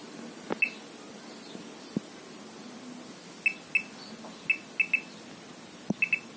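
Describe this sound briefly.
Pripyat Geiger-counter dosimeter beeping at irregular intervals, a short high beep for each particle it counts, sometimes two in quick succession.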